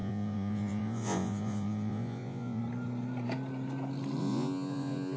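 Swaraj diesel tractor engine running steadily, its pitch rising a little about two and a half seconds in as it is throttled up to work the trolley's hydraulic tipper. A sharp knock sounds about one and a half seconds in.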